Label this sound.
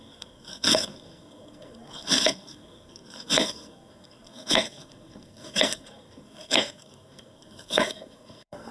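knife chopping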